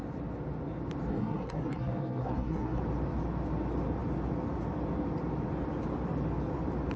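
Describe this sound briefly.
Airbus A321 cabin noise in cruise: a steady, low-pitched rush of jet engines and airflow, with a few faint ticks.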